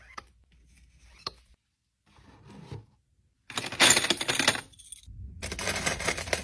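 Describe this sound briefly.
Drinkware and straws being handled and set down in a plastic basket.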